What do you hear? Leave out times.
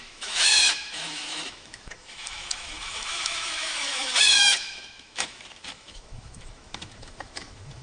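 Cordless drill-driver running Phillips screws into a door lockset.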